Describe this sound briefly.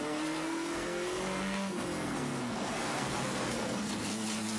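Racing car engine heard from inside the cockpit, revving hard with its pitch climbing and dropping again and again through the gears.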